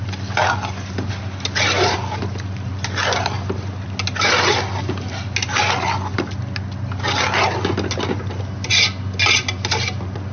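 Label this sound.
spatula stirring pot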